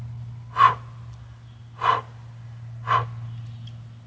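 A man's short, sharp breaths while straining under load: three quick puffs about a second apart, the breathing of heavy effort as he holds a kettlebell and levers a sledgehammer. A low steady hum runs underneath.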